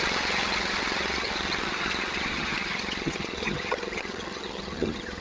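Open-air wind hiss on the microphone, slowly fading, over a faint steady hum. From about three seconds in, a few sharp clicks and short chirps.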